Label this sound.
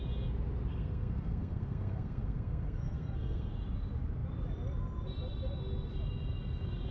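traffic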